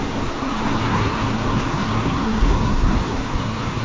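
Wind rumbling and buffeting on the microphone, with gusts swelling in the low end about two-thirds of the way through. A single sharp click marks the very start.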